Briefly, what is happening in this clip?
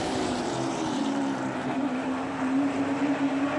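Several stock race cars' engines running at speed on a short oval.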